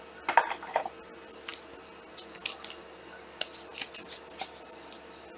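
Trading cards and stiff plastic card holders being handled, with scattered small clicks, taps and rustles, a cluster of them about half a second to a second in. A faint steady hum sits beneath.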